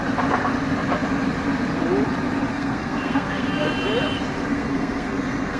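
Steady low hum and busy street noise with traffic, and a brief high tone from about two and a half seconds in that lasts a little over a second.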